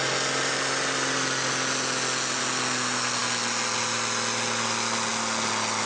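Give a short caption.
Ford 8730 tractor's diesel engine running flat out under load on a pull.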